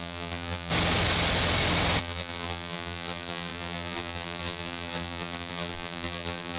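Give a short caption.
Robin DR 400 piston engine and propeller running in flight, heard from inside the cockpit as a loud steady drone mixed with airflow noise.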